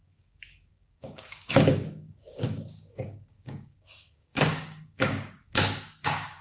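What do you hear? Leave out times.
Green white-glue slime being stirred and kneaded in a plastic tub, giving a dense run of wet squelches and clicks.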